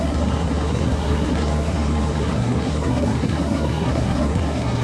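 Race-built pickup truck's engine idling loudly and steadily with a low rumble.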